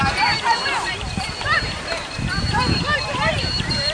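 Distant shouting and calling from players and spectators across the pitch, many voices overlapping, with wind rumbling on the microphone.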